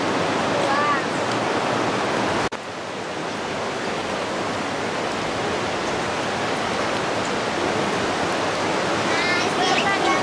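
Steady rushing of water, an even hiss with no rhythm to it. It breaks off for an instant about two and a half seconds in and comes back a little quieter.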